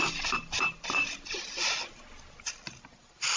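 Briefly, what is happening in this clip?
Flux sizzling under a hot soldering iron as solder melts onto a zinc bar in a copper-foiled stained glass box. It comes in three spells that start sharply and fade. Light clicks and taps fall between them.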